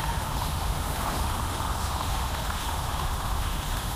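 Kayak being paddled: light water splashes and drips from the paddle strokes over a steady low rumble.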